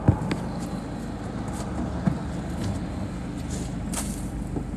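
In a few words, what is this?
car engine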